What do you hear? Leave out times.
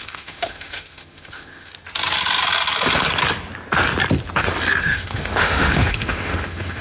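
Metal harness and chain hardware on a draft horse team jingling and clinking as the horses are handled and hooked up to a log.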